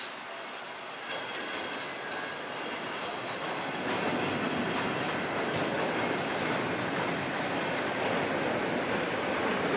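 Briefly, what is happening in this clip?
Soviet-built electric multiple-unit trains (an ER9PK and an ED9MK) moving out over station pointwork, wheels clattering over rail joints and switches.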